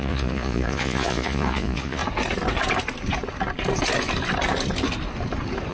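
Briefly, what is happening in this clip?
Mountain bike rolling fast down a dry dirt trail: tyres crunching over dirt and rock while the bike rattles and clatters over the bumps, with steady road noise underneath.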